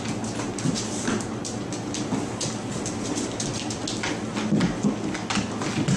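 Five-week-old border collie puppies playing on a hard floor: scattered sharp clicks and taps from their claws and toys, with a few louder knocks near the end.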